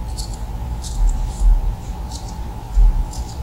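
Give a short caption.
Small knife slicing through a cherry tomato held in the hand.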